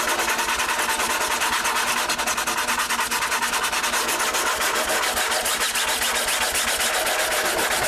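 Sandpaper rubbed by hand over cured resin and fiberglass cloth on a balsa model-airplane fuselage: a continuous scratchy rasp in quick back-and-forth strokes. The scratch comes from the built-up layers of resin over the cloth weave, and it goes away as the surface is sanded smooth.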